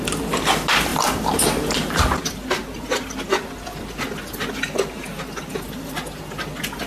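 Wooden chopsticks clicking and scraping against a ceramic bowl as noodle soup is stirred and noodles are lifted out. The sound is a scatter of light clicks, most of them in the first half.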